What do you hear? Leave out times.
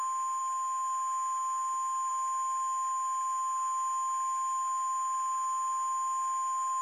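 Emergency Alert System tornado warning.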